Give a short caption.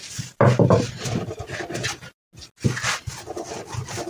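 Wooden rolling pin rolling out a ball of soft dough on a floured silicone mat over a wooden table: irregular knocks and thuds as the pin is set down and rolled back and forth, with a few short pauses.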